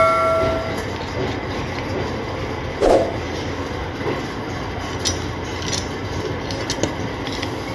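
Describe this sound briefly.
Light metallic clinks and taps of steel hand tools against a gear puller being fitted and tightened onto a gearbox shaft.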